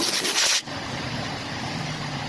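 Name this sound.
spray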